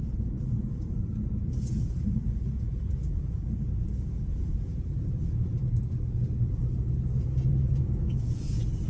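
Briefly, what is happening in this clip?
Steady low rumble of a car driving along a road, heard from inside the cabin.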